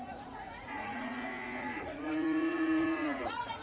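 Cows mooing: two long calls, the second louder and dropping in pitch as it ends, with another moo starting right at the end.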